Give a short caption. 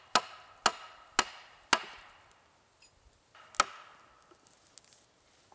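Hatchet chopping into a wooden pole.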